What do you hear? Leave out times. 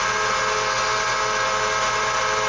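A Tsugami BS32C Mark II CNC Swiss-type lathe running: a steady machine whine and hum made of several held tones, unchanging in pitch and level.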